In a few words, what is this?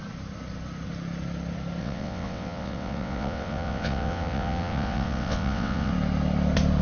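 engine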